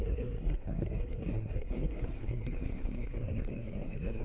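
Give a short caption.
Motorcycle riding at a steady cruising speed: the engine running evenly under heavy wind rumble on the bike-mounted microphone.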